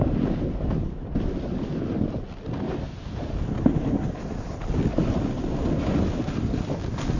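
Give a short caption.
Wind buffeting the action camera's microphone as a snowboard runs downhill, with the rushing hiss and scrape of the board's edges over chopped-up snow. The noise swells and eases with the turns.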